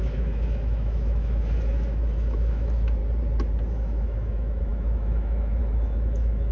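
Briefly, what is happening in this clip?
Bentley Continental GTC's twin-turbo W12 idling with a steady low rumble while the power convertible top folds down, with occasional clicks from the top mechanism.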